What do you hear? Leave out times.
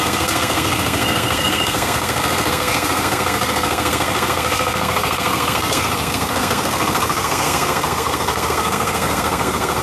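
Small engine of a VST walk-behind power weeder running steadily.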